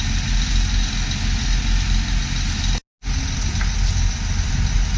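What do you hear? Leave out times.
An engine running steadily at idle.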